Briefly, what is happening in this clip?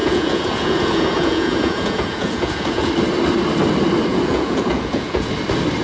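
Southern Class 377 electric multiple unit passing close by, its wheels rumbling and clicking on the rails.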